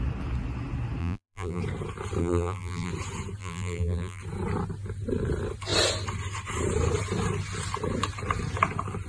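A pixie-bob cat purring faintly in soft pulses, with the scratchy rustle of its face rubbing against a wall-mounted bristle groomer.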